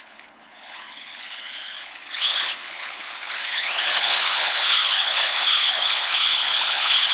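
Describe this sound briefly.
Traxxas Slash 4x4 Ultimate's brushless electric motor whining as the RC truck is driven, rising and falling in pitch with the throttle.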